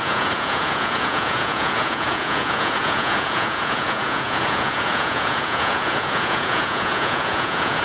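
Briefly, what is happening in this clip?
Heavy wind-driven hail pelting down on the ground, a water tank and roofs: a dense, steady roar with no let-up.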